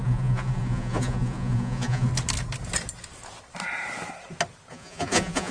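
Steady drone from the Jeep YJ plow truck, heard from inside the cab, that cuts off about two seconds in. Scattered clicks and knocks from the cab follow.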